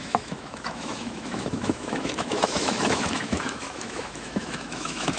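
Water splashing with irregular slaps and knocks as a cast net full of fish is hauled in, the fish thrashing in it.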